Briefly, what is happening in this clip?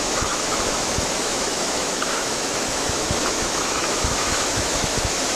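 Fast water rushing steadily through irrigation canals and spilling over the sluice gates.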